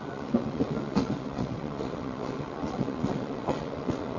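LHB passenger coach wheels running over the track, a steady rumble with irregular sharp clicks and knocks as they cross rail joints and points, heard from the open coach doorway.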